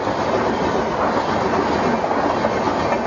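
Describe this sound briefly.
Twin ALCo diesel locomotives passing close with engines running.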